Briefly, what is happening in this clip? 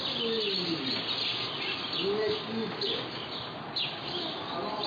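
Birds chirping in quick, high repeated notes, with a few lower sliding sounds underneath and a light steady hiss.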